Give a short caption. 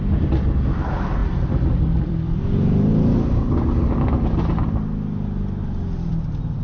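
Lamborghini Urus's 4.0-litre twin-turbo V8 engine and exhaust under hard acceleration, the engine pitch climbing steeply in several pulls and dropping back between them.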